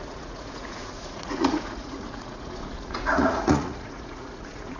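Fish curry bubbling gently in a pot on the stove, with a few short knocks of a utensil or lid on the pot about one and a half seconds in and again past the middle.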